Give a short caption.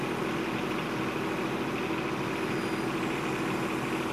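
Bobcat 418 mini excavator's diesel engine running steadily while the arm digs and swings.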